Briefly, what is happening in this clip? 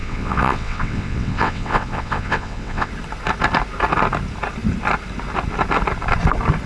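Muffled underwater sound picked up by a submerged camera in a swimming pool.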